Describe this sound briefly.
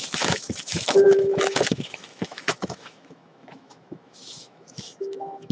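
Plastic shrink wrap crinkling and tearing as it is stripped off a cardboard box of trading cards, with two short squeaks.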